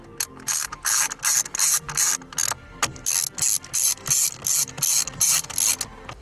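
Hand ratchet clicking in quick back-and-forth strokes, about two or three a second, with a short pause near the end. It is driving in the Torx screws that hold the airbag in the steering wheel.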